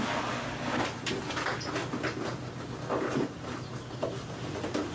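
Speed and Strength SS2600 motorcycle helmet being pulled on over the head and adjusted at the chin: soft irregular scraping and rustling of the shell and padding against head and hands, with a few light clicks. The handling sounds thin out after about three and a half seconds.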